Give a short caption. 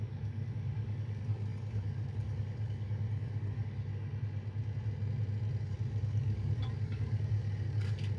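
Steady low motor hum running throughout, with a few light clicks of a plastic pipette and glassware being handled.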